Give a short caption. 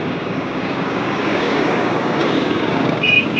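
Motorcycle engine running while riding, with steady wind and road rush on the onboard microphone.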